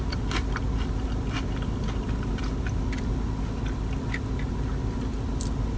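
A person chewing a bitten-off piece of fried onion ring with the mouth closed: faint, scattered crunching clicks over a low steady hum.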